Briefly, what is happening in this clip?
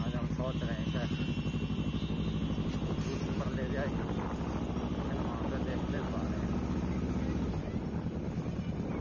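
Kawasaki Ninja 650R's parallel-twin engine running steadily at low speed in traffic, heard from on the bike.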